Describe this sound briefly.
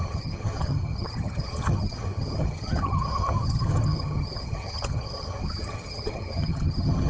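Kayak paddle strokes: the blade splashing and dripping, with water washing against the bow.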